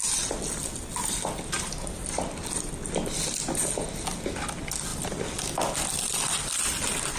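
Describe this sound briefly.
A person chewing and biting mouthfuls of puri close to the microphone: irregular wet mouth clicks and smacks, with a few louder, deeper sounds now and then.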